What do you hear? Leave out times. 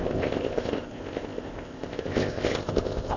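A mountain bike being ridden over a rough trail: tyres rolling on dirt and rock, with a constant irregular rattle and clatter from the bike.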